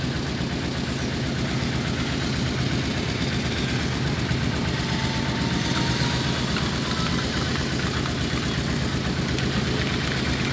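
Vehicle engine idling steadily, with an even low throb.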